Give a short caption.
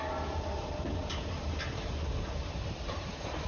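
Clicks and knocks of hands working on the sheet-metal casing of an air-conditioner outdoor unit.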